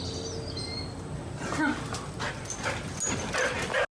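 A pet dog whining briefly about two seconds in, followed by a few short, sharper and louder sounds and clicks near the end.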